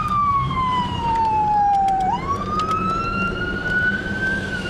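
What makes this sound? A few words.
police siren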